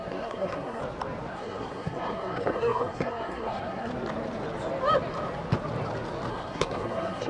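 Background voices of players and spectators echoing in an indoor sports dome, with a few sharp thuds of a soccer ball being kicked on turf around the middle of the stretch.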